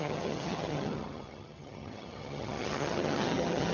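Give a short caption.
Heavy ocean surf and wind.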